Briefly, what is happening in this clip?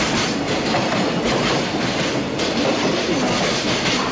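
Freight train of container flatcars passing at speed, its wheels clattering steadily over the rail joints in a continuous run of clacks.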